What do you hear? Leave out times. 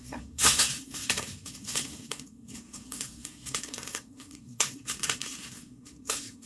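Plastic being handled during diamond painting.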